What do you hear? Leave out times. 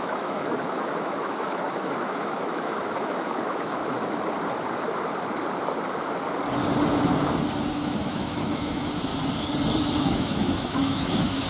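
Steady rushing of a stream.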